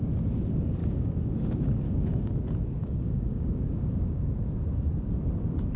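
Steady low rumbling noise with no clear tone, picked up by an FPV drone's camera resting on the ground. Near the end a rising whine starts as the drone's motors spin up.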